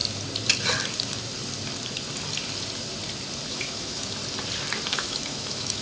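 Gram-flour pakoras deep-frying in hot oil at medium-low heat: a steady sizzle with scattered crackles. A metal spoon stirs and turns them, with a few sharper scrapes about half a second in. The sound cuts out for an instant near the end.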